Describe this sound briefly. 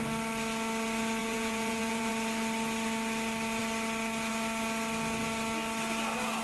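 Boxhole raise boring machine running while drilling: a steady, loud hum of constant pitch with several overtones over a hiss, with a few faint scraping sweeps.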